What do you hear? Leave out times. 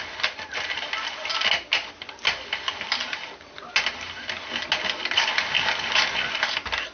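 Sentro 48-needle plastic circular knitting machine being turned by hand: two runs of fast plastic clicking and clattering with a short pause between.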